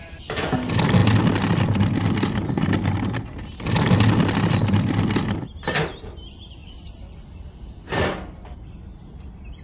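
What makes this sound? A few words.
model parts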